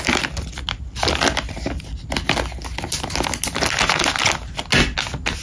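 Bag of game pieces crinkling and rustling as it is handled, with scattered small clicks and one sharp click about four and a half seconds in.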